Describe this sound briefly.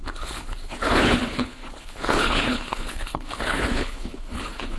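Freezer frost being bitten and chewed close to a clip-on microphone: a continuous run of crisp, irregular crunching and crackling.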